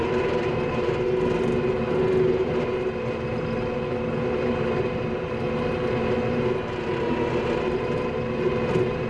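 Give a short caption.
Skid steer's diesel engine running steadily under load, heard from inside the cab, with the hydraulics driving a power rake adding a steady whine over the engine's rumble.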